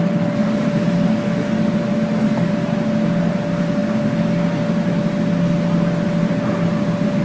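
Steady mechanical hum over an even hiss, with one constant tone running through it.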